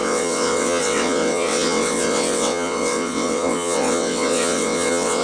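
Silicone balloon whisk stirring a wet flour-and-water batter in a bowl: a soft, steady wet stirring sound with small clicks of the whisk against the bowl.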